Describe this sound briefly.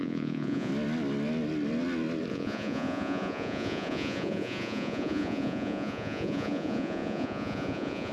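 Dirt bike engine revving hard and backing off over and over.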